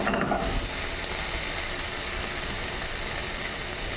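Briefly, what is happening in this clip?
A chicken and vegetable stir fry sizzling steadily in a deep nonstick pan while it is stirred with a wooden spoon.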